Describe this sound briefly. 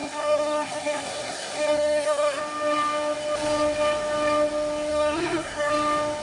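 CNC router spindle whining steadily as its bit carves relief into a wooden door panel, over the hiss of the cutter in the wood; a lower tone in the whine keeps cutting in and out.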